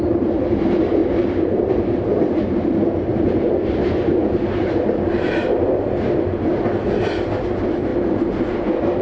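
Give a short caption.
Amtrak Regional passenger train running steadily at speed, heard on board.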